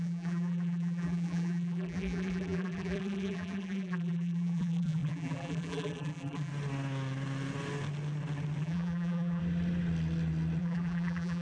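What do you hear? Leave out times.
Racing car engine heard from an onboard camera, revving up and dropping back again and again through gear changes at racing speed, with wind and road noise.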